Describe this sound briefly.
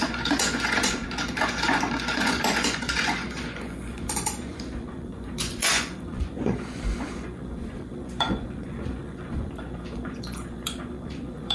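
A metal spoon stirring a cocktail over ice cubes in a glass, making a fast, steady run of clinks and rattles. The stirring chills the drink.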